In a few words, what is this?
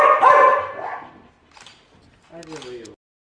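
dog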